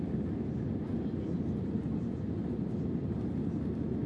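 Steady, loud roar of an Airbus A320's jet engines and rushing air, heard from inside the passenger cabin while the airliner climbs after take-off.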